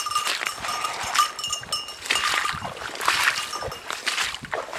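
Small bell on a hunting dog's collar tinkling in short, irregular runs as the dog works through cover, over dry brush and twigs rustling and snapping. The rustle is thickest a little past the middle.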